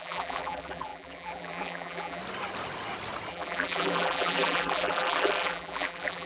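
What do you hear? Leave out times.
Small waves washing on a sandy shore in the wind, with a faint low steady hum underneath.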